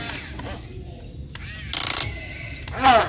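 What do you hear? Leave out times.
Small electric motors and plastic gears of a Huina remote-control toy excavator whirring and ratcheting as the boom and bucket work.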